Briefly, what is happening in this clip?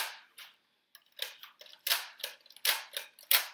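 Plastic clicks and snaps of Nerf blasters being cocked and dry-fired with no darts loaded.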